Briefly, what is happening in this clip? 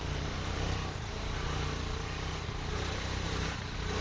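Quad bike (ATV) engine running steadily under way, heard from the machine itself, with a constant rush of wind and ride noise over it.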